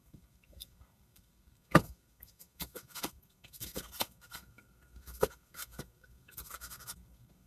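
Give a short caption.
Santoku knife cutting cherry tomatoes on a wooden cutting board: scattered single taps of the blade on the board as each tomato is sliced.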